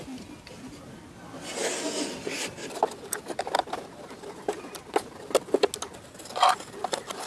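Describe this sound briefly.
Handling noise from a small wooden box: scattered light knocks, taps and scrapes of wood being turned, set down and opened on a concrete ledge.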